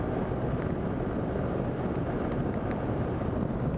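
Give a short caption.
Motorcycle cruising steadily at highway speed, around 100–120 km/h: a constant rush of wind and road noise with the engine running underneath.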